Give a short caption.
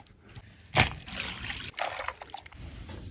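Wet handling of raw whiting.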